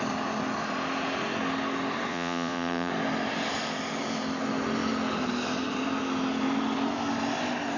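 Light Super Stock pulling tractor's turbocharged diesel engine running flat out as it drags the sled down the track, a steady drone with a high turbo whistle held over it.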